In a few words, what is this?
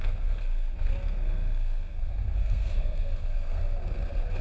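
motorcycle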